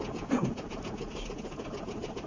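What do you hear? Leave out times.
Fast, even clicking from CPR training manikins being given chest compressions.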